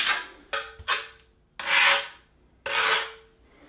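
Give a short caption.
Small tile pieces being set in thinset mortar inside a shower niche: irregular scraping and knocking as mortar is spread with a trowel and the tiles are pushed and slid into place, coming in bunches separated by quieter stretches.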